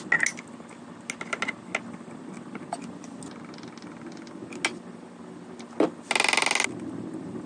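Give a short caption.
Ninja Professional blender with its small single-serve cup blending salad dressing in two runs.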